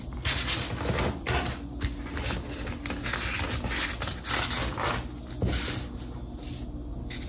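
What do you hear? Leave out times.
Sticker sheets and clear plastic packaging being gathered up and stacked by hand on a table: rustling and sliding with scattered light taps.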